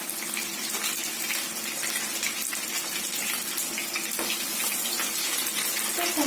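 Battered chicken cutlets frying in hot oil in a pan: a steady sizzling hiss full of fine crackles, with one light click a little after four seconds in.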